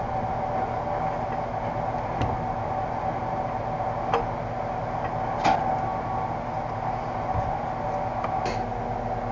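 A steady machine hum with several fixed tones, with a few light taps and knocks as the heat-wrapped exhaust header pipes are handled on the workbench.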